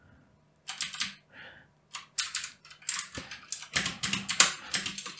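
Typing on a computer keyboard: a few separate keystrokes at first, then quicker runs of keys in the second half.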